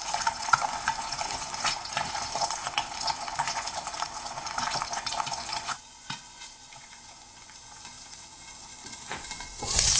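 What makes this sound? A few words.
frying eggs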